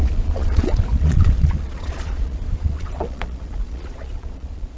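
Water lapping and splashing against a moving kayak's hull over a low wind rumble on the microphone, with a few small clicks; the sound fades away from about two seconds in.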